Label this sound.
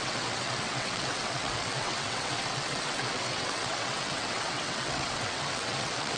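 water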